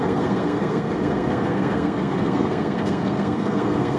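Diesel locomotive engines of a long passenger train running with a steady, even hum as the train moves slowly forward.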